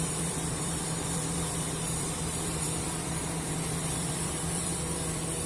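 Crawler bulldozer's diesel engine running at a steady note as the machine pushes through mud.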